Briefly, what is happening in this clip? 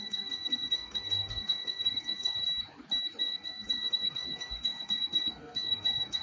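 ANENG AN8008 multimeter's continuity buzzer beeping as the probes touch a component lead. It is a high steady tone that sounds at once on contact and stops when contact breaks, so it comes in long stretches with brief gaps.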